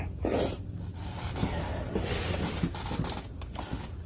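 Rustling and handling noises as clothes and a bag are moved about, with a few short sharp sounds among them.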